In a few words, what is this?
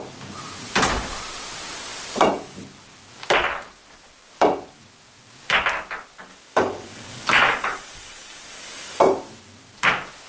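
pool balls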